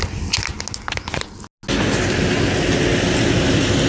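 A few irregular crunching footsteps while walking. After a short gap, a steady low outdoor rush with a faint hum takes over.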